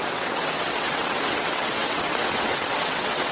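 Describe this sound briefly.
Heavy rain pouring steadily onto a lake and its grassy shore during a thunderstorm, an even hiss of rainfall.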